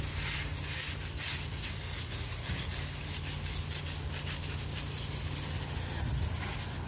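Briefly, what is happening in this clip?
High-pressure water jet hissing as it sprays against steel rebar and concrete, over a steady low machine hum.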